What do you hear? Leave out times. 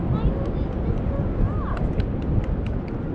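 A pause between cello pieces: steady low wind rumble on the microphone and voices of people nearby.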